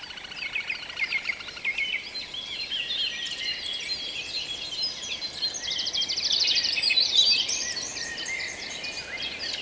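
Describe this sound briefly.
Chorus of songbirds singing: many overlapping chirps and fast trills, with several birds calling at once.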